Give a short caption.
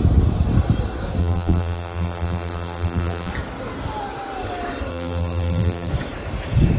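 A steady, high-pitched chorus of insects trilling without pause.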